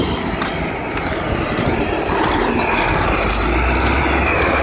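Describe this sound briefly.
Diesel engine of heavy road-construction machinery running steadily.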